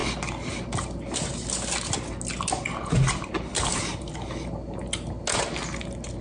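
A man chewing a mouthful of burrito, with faint mouth clicks, then biting into the burrito again a little past two-thirds of the way through.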